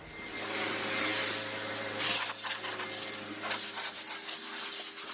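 Air blower drying the car: a motor's steady hum under a loud rush of air that starts just after the beginning, surging and easing as the nozzle is moved about.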